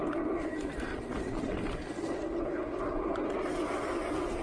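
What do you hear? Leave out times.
Electric mountain bike ridden over a dirt singletrack: a steady hum from the bike with tyre rumble and a few light rattles over bumps.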